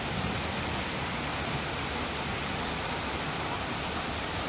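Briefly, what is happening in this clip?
Heavy rain falling on a wet paved street, a steady hiss.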